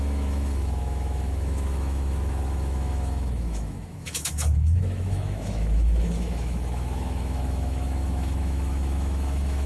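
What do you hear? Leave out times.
Engine of a farm utility vehicle running steadily, heard from inside its cab.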